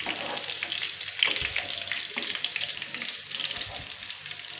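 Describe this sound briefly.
Chopped garlic sizzling and crackling in hot oil in a steel pan, being lightly fried for a tadka, while a metal spoon stirs it with frequent clicks and scrapes against the pan.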